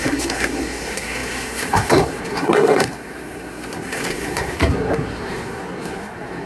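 A few short, sharp knocks about two, three and five seconds in, the loudest near three seconds, over a low steady background.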